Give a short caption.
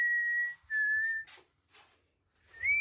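A person whistling a tune: held notes that step up and down in pitch, in a few phrases with pauses between.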